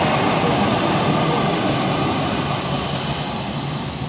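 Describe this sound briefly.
Siemens Duewag U2A light rail train running past on the rails, a steady rumble and hiss that fades gradually as it moves away.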